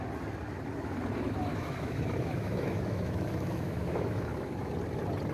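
Motorcycle engines running as a steady, even low rumble.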